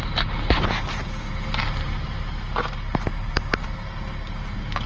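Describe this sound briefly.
A 1994 Lexus ES300 running with steady engine and road noise, its 3.0-litre V6 underneath.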